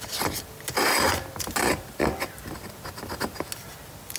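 Handling noise: short rubbing, scraping sounds about a second in and again near two seconds, with a sharp click a little after two seconds and a few faint ticks.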